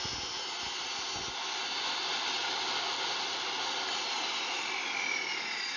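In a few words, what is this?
table saw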